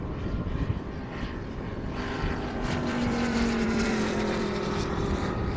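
Moki radial engine and propeller of a giant-scale RC Focke-Wulf Fw 190 flying past overhead. It gets louder about halfway through, and its note falls as the plane passes and moves away.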